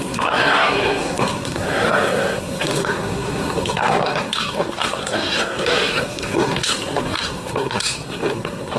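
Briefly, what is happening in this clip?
Close-miked chewing and biting as a person eats chicken curry with her fingers, many short wet mouth clicks following one another unevenly.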